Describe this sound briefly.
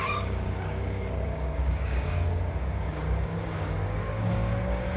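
A motor engine running steadily, its pitch drifting slowly up and down.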